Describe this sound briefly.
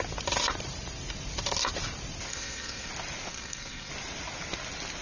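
Large knife slicing an onion on a wooden cutting board.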